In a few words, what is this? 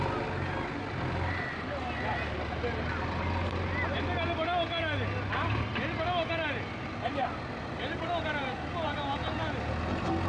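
diesel engine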